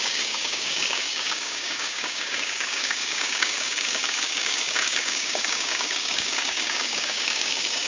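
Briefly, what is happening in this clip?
Waterfall: a steady hiss of falling, splashing water with faint crackles.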